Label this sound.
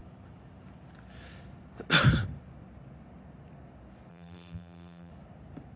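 sneeze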